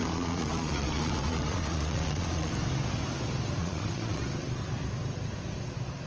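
A motor vehicle's engine running close by, a steady hum under a loud wash of noise that slowly fades over the last few seconds.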